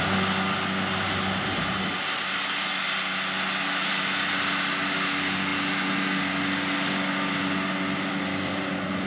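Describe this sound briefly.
John Deere 8245R tractor's six-cylinder diesel engine running steadily under load as it pulls a John Deere 946 MoCo disc mower-conditioner through standing hay.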